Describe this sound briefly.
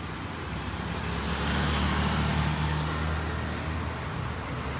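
Road traffic on a city street.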